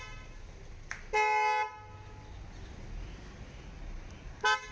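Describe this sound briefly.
Car horn honking.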